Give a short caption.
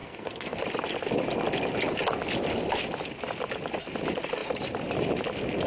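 Mountain bike ridden fast down a dirt trail over grass and dry leaves: tyres rolling and the bike rattling and clicking over bumps.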